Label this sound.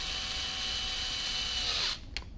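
power screwdriver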